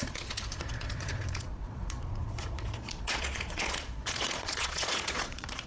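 Small clear plastic bag crinkling and crackling as it is handled and opened and a glitter pot is taken out. The crackling is dense at the start, eases off, then picks up again through the second half.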